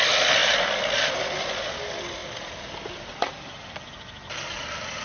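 Rlaarlo XDKJ-006 1/14 RC buggy's brushless motor whining, with its tyres rolling on asphalt, fading as the buggy drives away. A single sharp click comes about three and a half seconds in.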